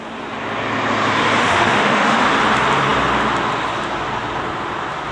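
A vehicle passing by: a steady rush of noise that swells for about two seconds, peaks, then slowly fades.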